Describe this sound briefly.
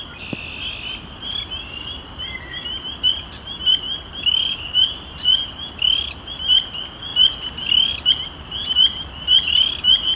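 A chorus of spring peepers.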